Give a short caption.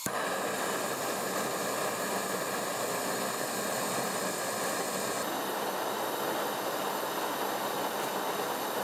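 Wilesco toy steam engine running fast.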